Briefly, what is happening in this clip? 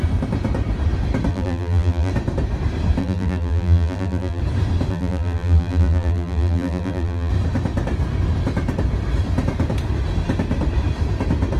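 Freight train of loaded coal cars rolling past close by: a loud, steady rumble of steel wheels on the rails that stays even throughout.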